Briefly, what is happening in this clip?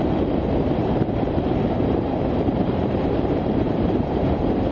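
Steady rush of wind and road noise from a vehicle cruising at highway speed, with wind buffeting the microphone. It holds an even, unchanging level throughout.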